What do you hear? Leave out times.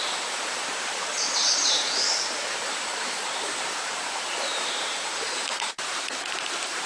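A mountain stream rushing steadily, with birds chirping now and then.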